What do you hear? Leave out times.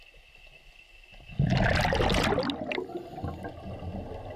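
Underwater water noise picked up through a camera housing.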